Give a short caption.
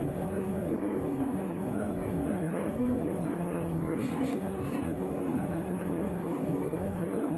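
Vacuum lift assist's vacuum pump running: a loud, steady hum with several fixed tones over a constant rush of air.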